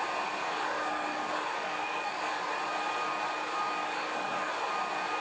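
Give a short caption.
Revlon handheld hair dryer blowing on wet watercolour paint to dry it: a steady rush of air with a steady motor whine.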